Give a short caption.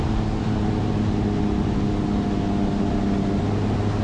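Bass boat's outboard motor running at speed across the water, a steady engine note that shifts slightly in pitch a couple of times, over rushing wind and water noise.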